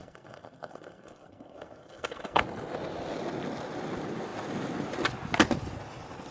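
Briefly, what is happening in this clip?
Skateboard wheels rolling on pavement, growing louder as the board approaches, with sharp clacks of the board.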